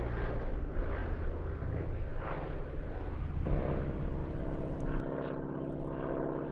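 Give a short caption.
The two Pratt & Whitney Twin Wasp radial engines of a Consolidated PBY Catalina flying boat running overhead in a low display pass, with a slow, even pulsing beat between the two engines.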